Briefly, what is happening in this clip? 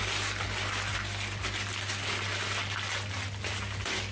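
Plastic bag crinkling and crackling as a power cable is unwrapped from it by hand, with a few sharper crackles along the way, over a steady low hum.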